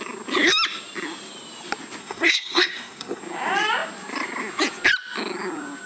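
Small puppy yapping: a string of short, high-pitched yips and barks, several of them over a few seconds.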